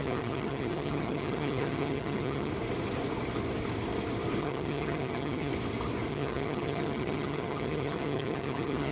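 Jenn-Air dishwasher running its Quick Wash cycle: the circulation pump hums steadily while water sprays and sloshes inside the closed tub.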